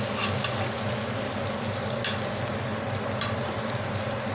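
Marinated lamb chump searing in butter and oil in a hot frying pan, sizzling steadily, with a metal ladle clinking against the pan a few times as the chimichurri marinade is spooned over the meat. A steady low hum runs underneath.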